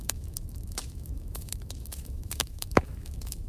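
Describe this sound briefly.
Wood fire crackling: irregular sharp pops and snaps over a low steady rumble.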